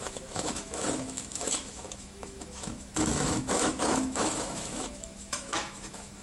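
Knife sawing through a whole-wheat baguette on a wooden cutting board: faint rasping strokes, loudest about two and a half seconds in, then a sharp knock near the end as the knife is laid down on the board.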